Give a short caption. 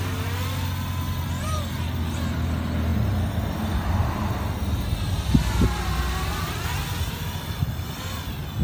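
Quadcopter drone's propellers whining overhead, the pitch rising and falling repeatedly as it manoeuvres, over the low hum of road traffic.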